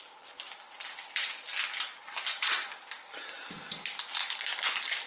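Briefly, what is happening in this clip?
Small plastic parts bag crinkling and rustling as it is handled, in quick irregular bursts.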